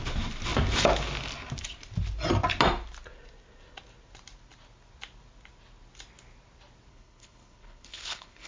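A chef's knife cutting through a whole onion on a wooden cutting board for about the first three seconds, crackling and knocking on the board. Then softer crinkling of the dry, papery onion skin being peeled off by hand, louder again near the end.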